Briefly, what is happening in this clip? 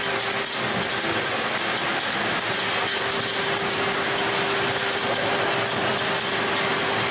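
EPS foam granulating (pelletizing) line running: a steady, loud machine noise with a constant hum.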